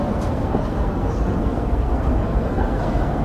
brüsseler platz - autumn
brüsseler platz, autumn, cold, almost freezing, people pass quickly, steps, summer's gone